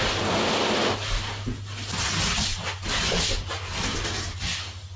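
Bonded-foam carpet pad being handled and unrolled on the floor: a thump right at the start, about a second of rustling as the pad slides, then light rustles and shuffling as the installer kneels on it, over a steady low hum.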